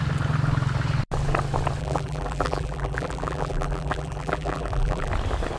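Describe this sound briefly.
Pot of black chicken soup boiling, with many quick, irregular bubbling pops.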